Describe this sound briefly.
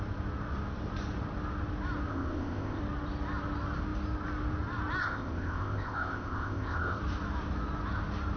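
Many birds chirping and calling at once, a continuous chatter of short calls, over a steady low hum with a few sharp clicks.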